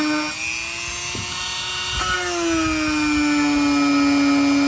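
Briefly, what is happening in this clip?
TACKLIFE RTD35ACL corded rotary tool running at speed with a steady high whine, its pitch stepping slightly up or down a few times.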